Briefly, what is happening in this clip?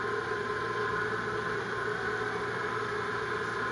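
Cummins 6BTA six-cylinder turbo diesel of a 1988 Franklin 170 cable skidder running at a steady throttle, heard from inside the open, screened cab.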